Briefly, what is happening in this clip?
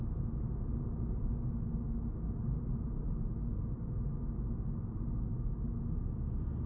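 Cabin sound of a 2024 Volkswagen Golf's 1.5 TSI four-cylinder petrol engine and tyres while driving: a steady low rumble whose engine note shifts slightly up and down.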